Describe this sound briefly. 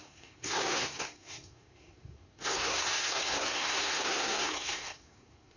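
Paper crinkling and tearing as a gift is unwrapped.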